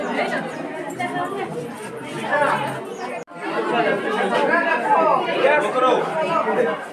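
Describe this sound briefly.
Several people's voices chattering, not one clear speaker.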